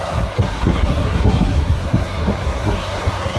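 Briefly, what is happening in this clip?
John Deere 7700 tractor's six-cylinder turbo diesel engine running steadily under load while pulling a seven-furrow reversible plough.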